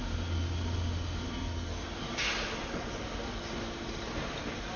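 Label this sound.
band saw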